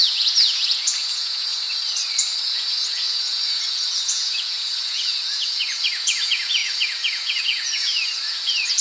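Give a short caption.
Insects keep up a steady high drone.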